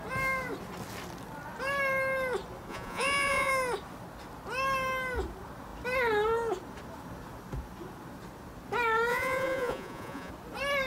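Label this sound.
cat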